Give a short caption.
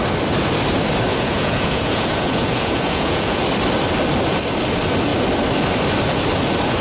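A freight train's covered hopper cars rolling past, loud and steady, with steel wheels running over the rails. A thin, steady high-pitched tone sits over the rolling noise.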